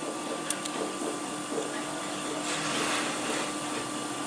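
Steady background whir with a constant hum, like a small fan or motor running, and a few faint light clicks in the first second.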